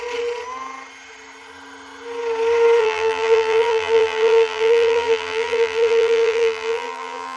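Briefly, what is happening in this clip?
Trim router with a bearing-guided straight bit running at a steady high whine. It is loudest.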